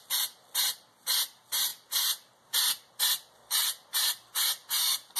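Aerosol can of spray-on truck bed liner sprayed in short bursts, about two a second, each press of the nozzle giving a quick hiss.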